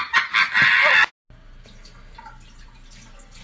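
Loud bursts of laughter that cut off abruptly about a second in. After a short gap, faint water runs from a bathroom sink tap.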